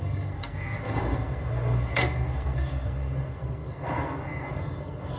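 Olive oil being poured from a bottle into a pressure-cooker pan on a lit gas burner: a low steady rumble with faint handling noises, and one sharp knock about two seconds in.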